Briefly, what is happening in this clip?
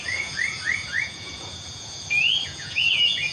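Dawn chorus of small birds chirping in quick, short notes, many voices overlapping, over a steady high-pitched drone of insects.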